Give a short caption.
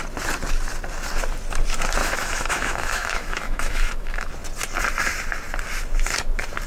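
Paper rustling and crinkling as hands press flat, open and fold an envelope document holder made of paper, in many short, irregular rustles.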